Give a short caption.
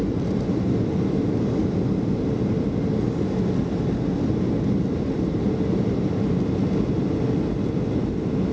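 Steady cabin noise inside a Boeing 737-500 descending on approach: its CFM56-3 turbofans and the airflow over the fuselage make an even, low rush, with a faint steady whine above it.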